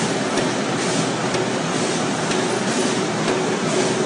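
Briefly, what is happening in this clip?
PFM Hurricane flow-wrapping machine and its infeed conveyor running.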